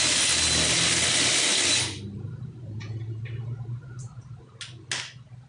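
Air-powered wrench running in one burst of about two seconds, a loud steady hiss, as it drives a bolt on the tractor's track mount; a few light metal clicks of tools follow.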